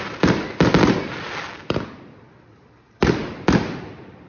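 Aerial fireworks bursting: about six sharp bangs in the first two seconds, each fading out, then a pause and two more bangs about half a second apart.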